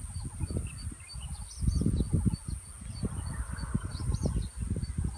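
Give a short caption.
Wind buffeting the microphone in uneven gusts, with small birds chirping a few short times over a fast, regular high-pitched ticking and a steady very high drone.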